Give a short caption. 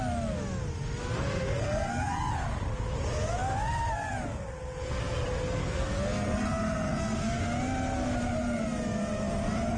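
Eachine Falcon 250 FPV racing quadcopter's brushless motors and propellers whining, the pitch swooping up and down with throttle as it banks and turns.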